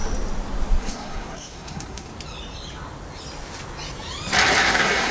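Gloved hands handling a metal training-wheel bracket on a bicycle fork: light clicks and rustling. A steady rushing noise starts about four and a half seconds in.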